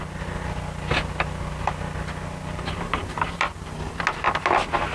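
Railing balusters clicking and knocking as they are bent and pushed up into the top rail of a Trex railing kit: a scatter of sharp taps, coming thicker and quicker in the last couple of seconds.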